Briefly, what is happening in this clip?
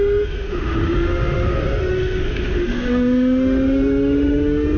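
Kawasaki Ninja ZX-25R SE's 250 cc liquid-cooled DOHC inline-four engine, heard from the rider's seat, accelerating hard through the gears.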